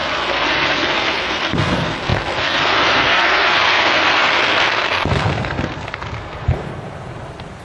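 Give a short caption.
Aerial fireworks display.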